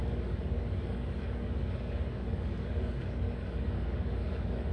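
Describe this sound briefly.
Steady low rumble with a constant hum, unchanging throughout, like a machine or appliance running in the background; no distinct knocks or clicks.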